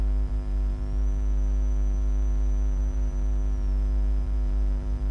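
Loud steady electrical mains hum with a long stack of overtones. A faint high whine steps up in pitch about half a second in and back down about three and a half seconds in.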